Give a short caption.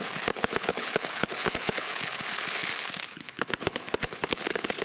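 Professional aerial firework display.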